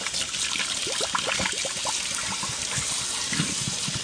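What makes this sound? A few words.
water tap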